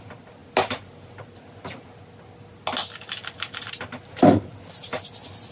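Small clicks and taps from handling a plastic bottle of hair oil, with a sharp click about four seconds in as the loudest. Near the end, a fast soft patter as oiled palms rub together.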